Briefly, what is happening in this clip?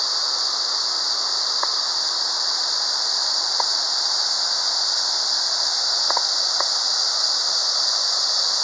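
Cicadas in the forest giving a loud, steady, high-pitched drone, with a rush of water from the small cascades underneath.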